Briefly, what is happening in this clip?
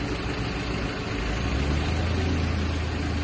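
Shacman H3000 dump truck's diesel engine running while the hydraulic tipper raises the loaded bed.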